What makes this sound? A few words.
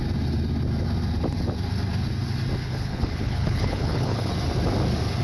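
freight train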